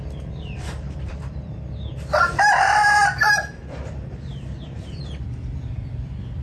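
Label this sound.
rooster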